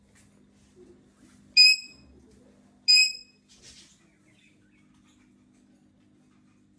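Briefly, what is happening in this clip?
Indian ringneck parakeets giving short, shrill screeches, eight in all.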